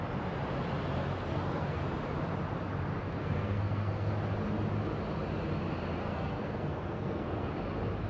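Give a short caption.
City street traffic: cars and a bus passing, a steady rumble of engines and tyres with a low engine hum.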